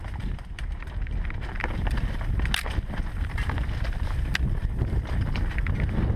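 Mountain bike descending a rough dirt singletrack: steady wind rumble on the action camera's microphone with scattered clicks and rattles from the bike over the bumpy ground.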